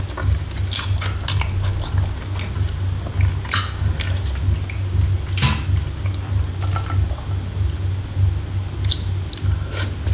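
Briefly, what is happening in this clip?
Close-miked chewing of raw scallop and other seafood in a thick sauce: soft wet mouth sounds with scattered sharp clicks and smacks, over a steady low hum.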